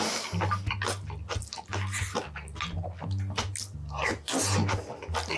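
Close-up eating sounds: a wooden spoon scraping and knocking in a steel bowl of rice, with wet chewing and lip smacks. A loud slurp about four and a half seconds in as a spoonful goes into the mouth.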